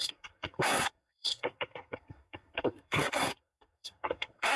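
Cordless drill driver run in short trigger bursts, three brief spins with a rising and falling pitch and quick clicks and rattles between them, as it backs out screws holding a home espresso machine's thermoblock.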